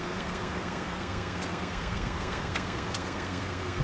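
Steady low hum and hiss of background noise, with a few faint light clicks.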